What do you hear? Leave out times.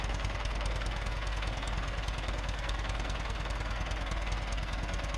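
Ford 6610 tractor's four-cylinder diesel engine running at a steady speed, with a fast, even beat of firing strokes.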